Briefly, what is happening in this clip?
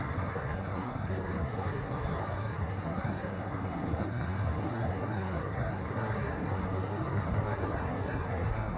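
Steady hum of road traffic.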